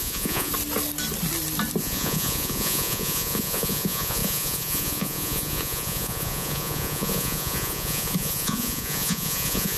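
Minced garlic and onion sizzling in a little oil in a multi-function slow cooker's nonstick inner pot, stirred and pushed around with a slotted spatula, with many light scrapes and clicks of the spatula against the pot.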